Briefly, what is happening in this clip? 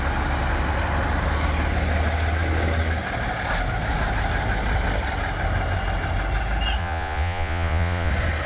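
Diesel engines of vintage heavy truck tractors running as they pull out one after another.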